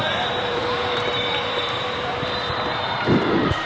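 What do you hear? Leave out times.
Basketballs bouncing on a hardwood court among a crowd's chatter and shouts, with a few sharper knocks of the ball. The sound is from a large hall holding several games at once.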